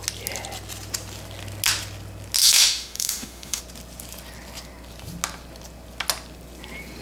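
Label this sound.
crab shell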